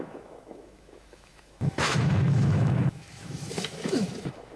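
A homemade special-effects explosion: a sudden loud blast about two seconds in that lasts about a second and drops off abruptly, followed by fainter rumbling and crackling. Before it, the tail of an earlier blast fades out.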